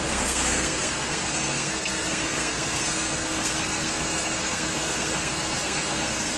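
Steady drone of running plant-room machinery, with a steady mid-pitched hum running through it; a deeper rumble drops away about half a second in.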